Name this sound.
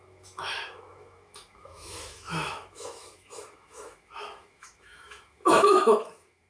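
cough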